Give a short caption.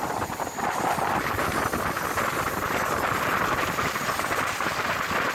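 Coromandel Express passenger coaches running at speed, heard from an open coach doorway: a steady rush of wheel-on-rail noise and wind, with a faint high-pitched squeal now and then as the train rounds a curve.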